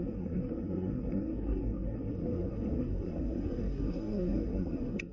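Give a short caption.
Steady wind and road rumble on a camera mounted on a moving road bicycle, with a few brief faint clicks.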